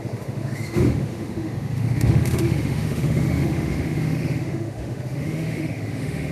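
A motor vehicle's engine running nearby, a low steady rumble that grows louder about a second in and then holds. There are two brief knocks, about one and two seconds in.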